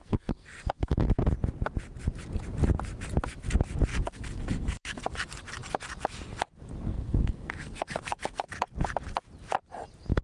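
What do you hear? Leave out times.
Large kitchen knife scraping and cutting a raw cow's ear: rapid rasping strokes of the blade over the hide, with sharp knocks of the blade on a wooden chopping block.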